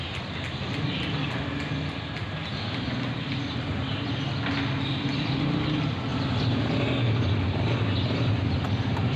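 A motor vehicle's engine running steadily, growing louder about six and a half seconds in, with faint ticks of cats crunching dry kibble.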